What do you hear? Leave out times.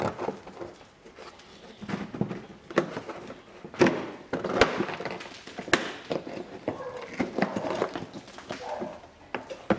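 Plastic push clips being pried out of a car's wheel-arch liner and the liner being pulled away.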